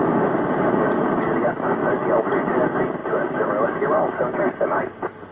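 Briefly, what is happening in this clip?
ISS FM repeater downlink heard through a Yaesu FT-847 receiver.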